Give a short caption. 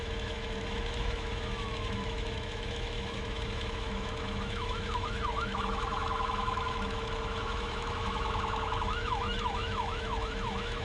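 Road noise and a steady hum from under a moving truck with a solid front axle.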